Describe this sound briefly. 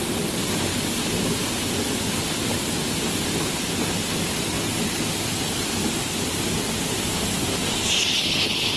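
Steady roar of a large waterfall, a dense rushing-water noise without a break.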